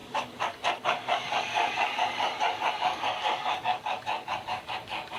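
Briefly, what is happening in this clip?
Model steam locomotive sound from the DCC sound decoder in a Hornby King, playing a GWR Manor sound file through twin speakers.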